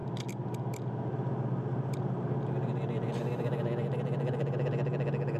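Inside a moving car's cabin: steady engine drone and road noise while driving, with a few light clicks in the first second and another about two seconds in.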